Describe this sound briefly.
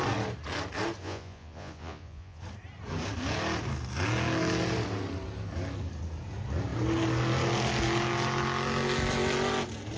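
Monster truck V8 engines revving hard in a side-by-side race, their pitch climbing and falling with the throttle.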